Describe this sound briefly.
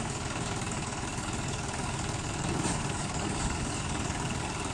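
John Deere tractor's diesel engine running steadily while pulling a tipping trolley whose bed is raised.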